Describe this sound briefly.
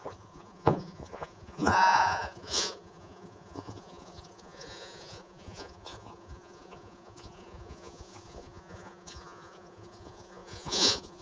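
A man sniffing hard while eating a fiery chilli meal.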